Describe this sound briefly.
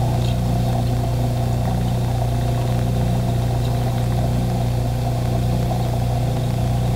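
Aquarium equipment humming faintly and steadily.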